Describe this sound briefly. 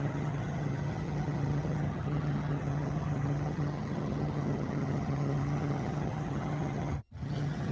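Inside a moving coach bus: a steady engine drone and road rumble.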